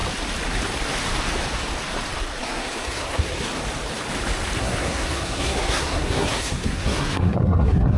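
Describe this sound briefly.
Wind and waves rushing past a sailing yacht under sail in open sea, rising and falling in slow swells.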